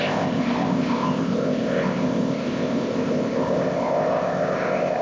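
Steady drone of aircraft engines at an airshow, dipping slightly in the middle and rising again.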